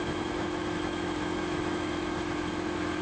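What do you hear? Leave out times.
Evinrude outboard motor running a fishing boat at speed.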